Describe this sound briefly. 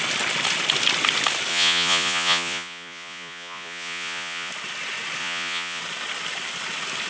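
Water running steadily from a tap, a continuous gush.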